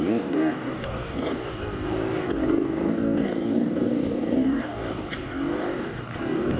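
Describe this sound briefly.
KTM 300 XC two-stroke single-cylinder dirt bike engine revving up and down over and over as the throttle is worked on and off.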